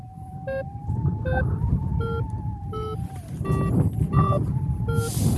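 A paragliding variometer beeping short tones at changing pitch, about three beeps every two seconds, with a steady wavering tone underneath, over wind noise on the microphone. Near the end a louder rushing noise comes in as the pilot lands on the grass.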